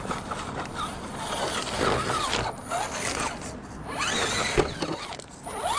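Electric drive of an RGT EX86010 CJ 1/10 scale RC rock crawler, its 550 motor and gears whining and rising and falling in pitch with the throttle as it crawls down over rocks, with a sharp knock from the chassis or tires on stone about four and a half seconds in.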